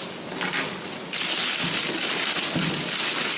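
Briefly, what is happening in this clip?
Plastic courier mailer bag crinkling and tearing as it is pulled open off a cardboard box.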